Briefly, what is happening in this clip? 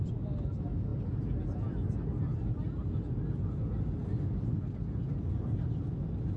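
Steady cabin noise inside an Airbus A320-family airliner on its landing approach: a constant low rumble of engines and airflow, with faint passenger voices beneath it.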